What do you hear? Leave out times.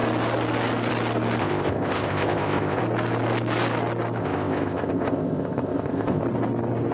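Strong gale wind buffeting the microphone over storm waves breaking against a sea wall, with several louder surges. A steady low hum runs underneath.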